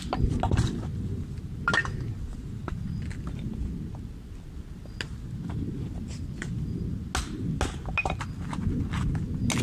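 Firewood being split on a tree stump with a knife struck by a wooden mallet: sharp, irregular wooden knocks, a few near the start, then a quiet spell, then a cluster of strikes about two-thirds of the way in.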